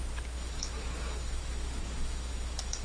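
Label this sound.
computer mouse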